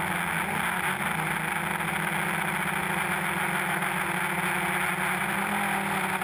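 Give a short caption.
Quadcopter's electric motors and propellers buzzing, recorded on board the craft, over a steady rushing noise. The motor pitch wavers up and down a few times as the throttle changes.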